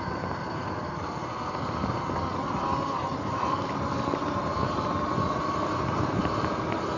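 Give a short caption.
Sur-Ron X electric dirt bike under way: a steady whine from its motor and drive over wind and tyre noise.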